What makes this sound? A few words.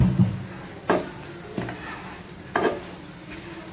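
stirring spoon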